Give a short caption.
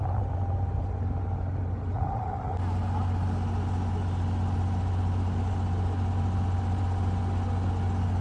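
Diesel engine of a Dubai abra, the wooden creek water taxi, running steadily as a low drone with a faint steady whine above it, heard from on board.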